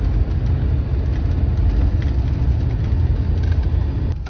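Camper van driving, heard from inside the cab: a steady low rumble of engine and road noise that drops away near the end.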